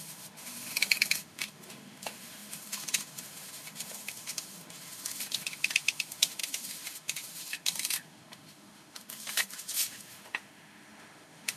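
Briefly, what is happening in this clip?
Hands handling and scrubbing a plastic motorbike headlamp housing and reflector in soapy water: scattered short scrapes, clicks and light knocks of plastic.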